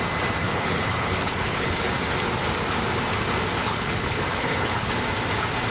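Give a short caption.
Case IH 8250 combine harvesting standing corn with a Drago GT corn header: a steady mechanical drone of the engine and threshing, with a thin high whine running through it.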